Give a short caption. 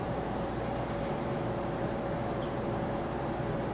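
Stainless steel cat water fountain running: a faint, steady trickle of water spilling over its flower-shaped top, with a steady low hum.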